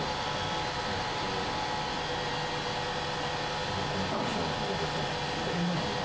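8mm cine projector running, a steady mechanical whir, with a single click about four seconds in.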